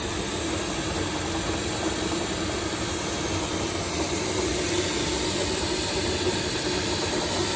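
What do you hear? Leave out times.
Studer tool grinding machine running under power, its electric motor and belt-driven spindles giving a steady hum over an even hiss.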